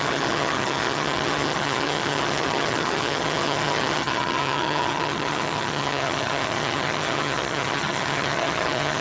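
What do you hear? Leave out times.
Heavy rain pouring steadily on the station and tracks.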